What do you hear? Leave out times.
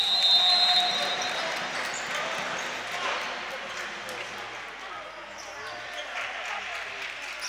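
Basketball game sounds in a gym hall: a ball bouncing on the hardwood and sneakers squeaking.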